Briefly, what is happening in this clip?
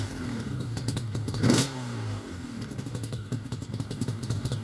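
Yamaha Banshee 350's twin-cylinder two-stroke engine idling and revved in about nine sharp throttle blips, each falling quickly back to idle.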